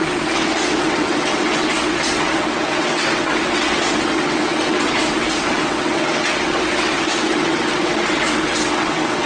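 HP LaserJet Pro M402d laser printer running a two-sided print job: a steady mechanical hum with a sharp click of paper feeding and flipping every second or so.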